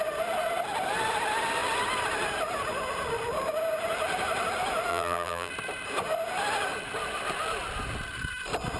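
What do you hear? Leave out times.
Traxxas Summit RC truck's electric motor and drivetrain whining as it drives, the pitch rising and falling with the throttle.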